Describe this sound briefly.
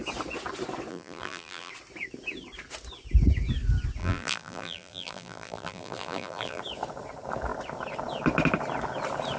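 Chickens clucking, with many short high chirps throughout.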